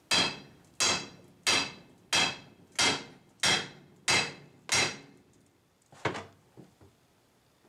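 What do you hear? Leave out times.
Hammer striking a driveshaft's U-joint yoke to drive the bearing cup out.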